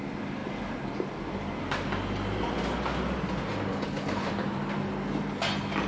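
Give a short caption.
Steady hum and hiss of a café bar's machinery.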